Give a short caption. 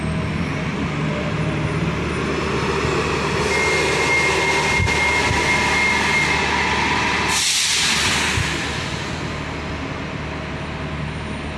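Transit buses running in the terminal.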